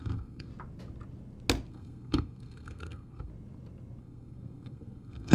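Pliers working a spring hose clamp onto a dishwasher drain hose: faint scraping and clicks, two sharper clicks about one and a half seconds in, and a louder click near the end.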